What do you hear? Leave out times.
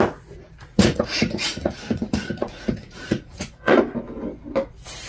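Hand balloon pump inflating a green 260 twisting balloon.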